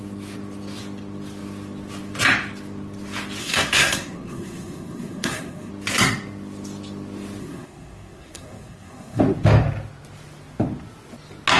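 Knife cutting and handling a watermelon on wooden boards: a series of sharp knocks and wet crunches a second or two apart, with a glass bowl set down on a wooden coaster near the end. A steady low hum runs underneath until about two-thirds of the way through.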